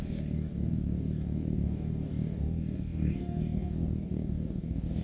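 Sport motorcycle engine firing up and running at a steady idle close by. Just before the end it gets louder and a little higher as it is revved.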